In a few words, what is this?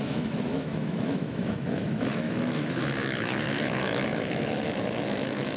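ATV engine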